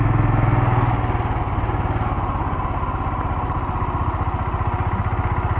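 Royal Enfield Himalayan's 411 cc single-cylinder engine running steadily while the motorcycle is ridden along the road.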